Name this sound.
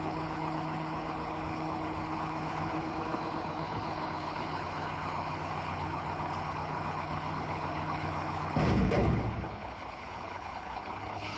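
garbage truck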